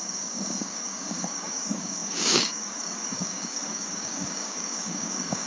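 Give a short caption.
Steady high-pitched insect chorus, like crickets.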